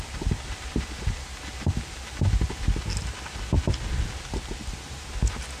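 Computer mouse clicks and desk bumps picked up by the microphone: a dozen or so short, dull thumps at irregular intervals over a faint hum.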